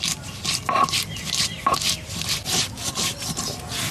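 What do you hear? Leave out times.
Birds calling in the background.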